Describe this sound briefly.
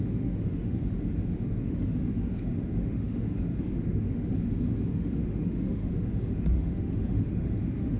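Steady low rumble of jet engines and rushing air inside an airliner's cabin on approach.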